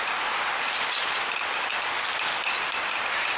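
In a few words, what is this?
bird pecking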